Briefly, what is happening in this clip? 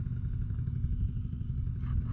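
Dirt bike engines running.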